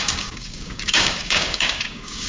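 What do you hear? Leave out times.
Irregular clinks, rattles and scrapes of hand tools being handled at a window frame.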